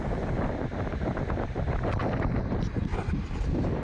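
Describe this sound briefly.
Wind buffeting the camera microphone, loud and gusty, rising and falling throughout.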